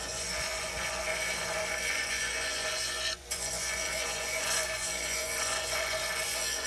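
A bar of green honing compound pressed against the spinning MDF wheel of a Drake knife-honing machine, charging the wheel with compound. It makes a steady rubbing hiss over the hum of the machine's motor, broken off for an instant about three seconds in.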